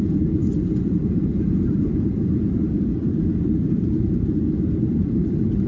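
Airliner cabin noise in flight: the steady, deep rumble of the jet engines and airflow heard from inside the cabin at a window seat.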